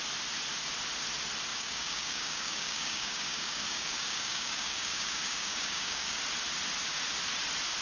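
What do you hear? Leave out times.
Heavy rain pouring down onto a street and pavement: a steady, dense hiss that stays even throughout.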